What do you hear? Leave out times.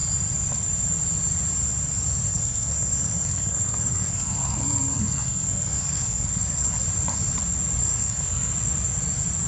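Steady, high-pitched insect chorus that runs without a break, over a constant low rumble of wind on the microphone, with a few faint short calls in the background.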